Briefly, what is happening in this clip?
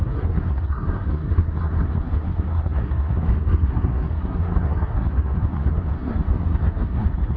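Ferromex freight train of covered hopper cars rolling past close by: steady, loud rumble of steel wheels on the rails.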